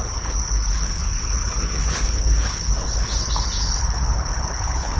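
Insects shrilling steadily in the grass on one unbroken high tone, over a low rumble. A bird gives a few quick falling chirps about three and a half seconds in.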